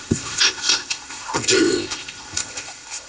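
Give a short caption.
Scattered clinks and knocks of metal dishes and utensils.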